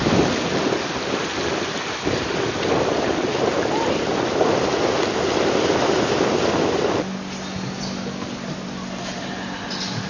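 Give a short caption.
Wind buffeting an outdoor microphone in uneven gusts.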